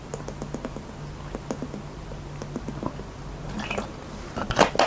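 Drinking from a large plastic water bottle: faint swallowing and small clicks of the bottle, then a few sharp plastic clicks and knocks near the end as the bottle is lowered.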